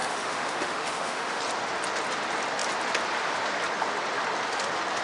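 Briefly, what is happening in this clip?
Steady rain falling, an even hiss with scattered sharp drip clicks.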